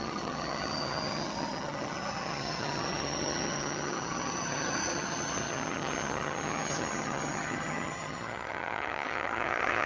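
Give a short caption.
Model jet turbine engines. A low pass of an RC jet comes first.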